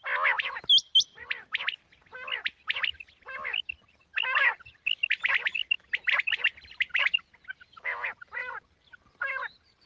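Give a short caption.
Quail (batair) calling.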